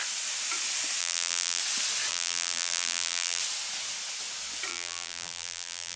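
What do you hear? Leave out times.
Peach halves sizzling on a hot steel fire-plate griddle.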